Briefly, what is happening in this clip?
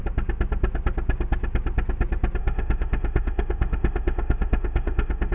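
Antique tractor engine running steadily under belt load, its exhaust beating fast and even as it drives a long flat belt to a pulley.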